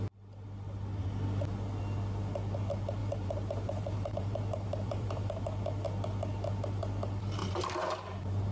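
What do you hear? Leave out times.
Drink-making at a bubble-tea counter over a steady hum of café machines.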